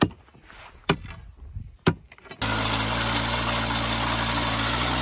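A metal bar strikes into hard, rocky ground three times, about a second apart. Then a two-person gas-powered earth auger cuts in suddenly and runs loud and steady, boring a post hole in ground that lies over bedrock.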